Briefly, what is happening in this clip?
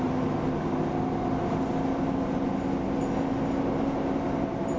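Nova Bus LFSA articulated city bus under way, heard from on board: a steady engine and drivetrain drone over a low rumble.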